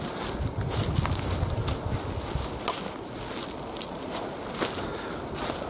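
Alpaca wool poncho rustling and flapping as it is held up and shaken out by hand, with a few sharp clicks, the sharpest about two and a half seconds in and another a second later.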